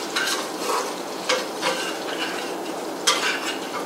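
A spatula stirring sliced apples in a frying pan: several short scrapes and taps against the pan, the sharpest about three seconds in, over a faint sizzle of frying.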